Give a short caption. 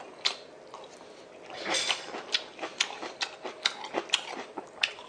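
Close-miked chewing of jjapagetti noodles and kimchi.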